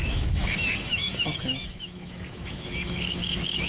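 Small birds chirping outdoors, short repeated calls that fade out around the middle and return near the end. A brief low rumble sounds at the very start.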